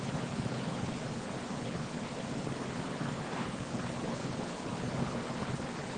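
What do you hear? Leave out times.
A steady, even hiss with a low rumble underneath and no distinct clicks or taps standing out.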